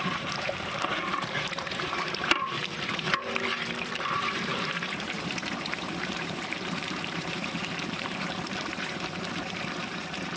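Whole goat boiling in a thick green masala gravy in a large cauldron: steady, dense bubbling with many small pops. The meat has reached the fully boiled stage.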